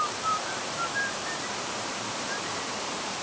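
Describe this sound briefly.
Steady rush of the waterfall and stream.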